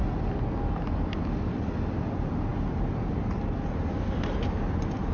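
Steady low outdoor rumble of harbour-side noise, with a few faint clicks.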